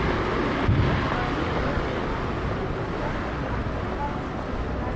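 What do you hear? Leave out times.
City street ambience.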